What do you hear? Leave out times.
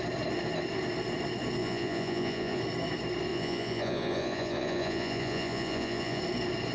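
Liquid nitrogen purge venting from a frost-covered nozzle: a steady hiss with a shrill, squealing whistle of several tones on top.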